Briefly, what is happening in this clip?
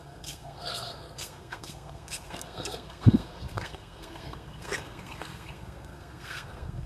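Open-air background: a steady low rumble with faint distant voices and scattered light clicks.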